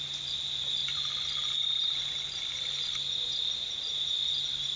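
Insect chorus, chiefly crickets: a steady high trill that swells louder about two seconds in, over a fainter, faster, evenly spaced chirping.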